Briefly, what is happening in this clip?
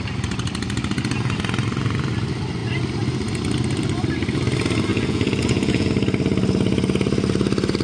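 Several modified flathead kart engines racing around a dirt oval, a steady mix of engine notes that drifts up and down in pitch as the karts circle.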